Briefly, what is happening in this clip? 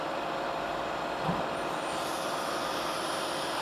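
A CNC router's electric spindle spins up.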